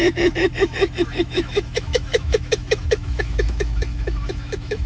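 A person's voice in a long run of short falling pulses, about five a second, slowing and fading near the end, over the low hum of a car engine idling.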